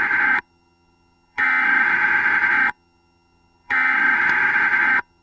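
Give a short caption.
Emergency Alert System tones.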